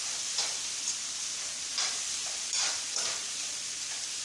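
Metal spatula stirring and scraping foxtail millet vermicelli around a metal kadai over a steady frying sizzle, with several sharper scrapes against the pan, the loudest about one and a half to two and a half seconds in.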